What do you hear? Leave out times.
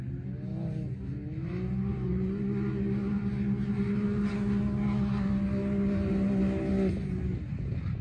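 Side-by-side UTV engines running hard on a dirt race course, loud throughout.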